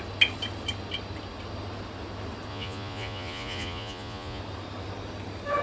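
Mustard oil poured in a stream into a kadai, with small ticks and drips as it lands. The stream thins out and stops, a low steady hum runs underneath, and a few louder knocks come near the end.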